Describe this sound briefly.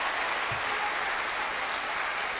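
Audience applauding, a steady clatter of many hands.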